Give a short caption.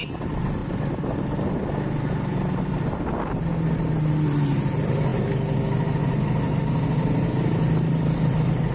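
Engine of a small open-sided passenger vehicle running steadily under way, heard from aboard with road and wind noise.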